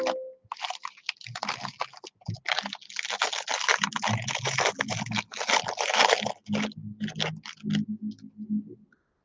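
Wrapper of a Topps baseball card pack crinkling and tearing open as it is handled, then the cards inside slid out with a few short clicks near the end.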